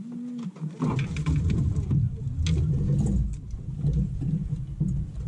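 Footfalls and knocks on a boat deck as an angler moves about and handles a landing net during a hookup, heard as a heavy low rumble with scattered sharp clicks starting about a second in. A short murmured voice comes just before the rumble begins.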